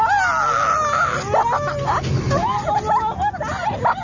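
High-pitched voices laughing and exclaiming without clear words, over the running noise of the small passenger vehicle they ride in.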